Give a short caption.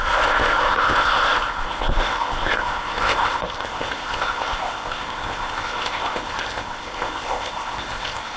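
River current rushing and gurgling past, with a few sharp clicks scattered through it.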